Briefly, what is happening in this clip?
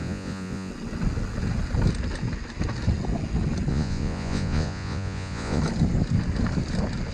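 Wind buffeting the microphone of a camera on a mountain bike riding a dirt trail, over the rumble of the tyres on the ground and scattered knocks and rattles as the bike goes over bumps.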